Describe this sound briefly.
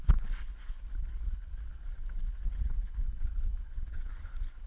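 Snowblades (short skis) sliding down a snowy trail, heard as a steady low rumble of wind on the camera's microphone with scattered clicks and knocks.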